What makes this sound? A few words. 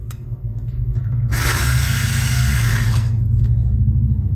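electric screwdriver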